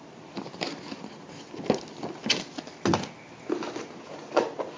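Cardboard and paper packaging being handled while a headphone box is unpacked: a string of short rustles, taps and clicks, about seven of them, the sharpest near the middle.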